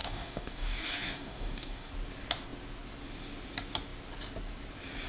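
Computer mouse clicking about five times, single sharp clicks spread a second or so apart, over faint room hiss. The sound cuts to dead silence near the end.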